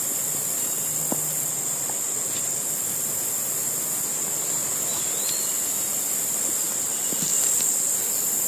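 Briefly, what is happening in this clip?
Steady, high-pitched chorus of calling insects, unbroken throughout, with a few faint short chirps over it.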